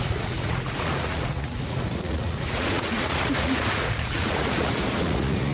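Small waves washing onto a pebbly sand beach, swelling a little about three seconds in. A faint, high, broken tone comes and goes over the wash.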